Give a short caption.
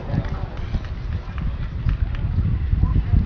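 Distant, indistinct voices over a low wind rumble on the microphone.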